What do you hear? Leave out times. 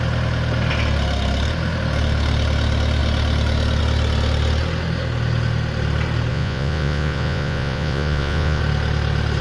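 Small backhoe loader's diesel engine running steadily while the rear backhoe arm is worked.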